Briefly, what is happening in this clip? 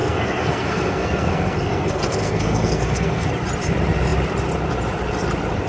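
Diesel engines of a tipping dump truck and a Komatsu crawler bulldozer running, with rock and soil sliding out of the truck bed.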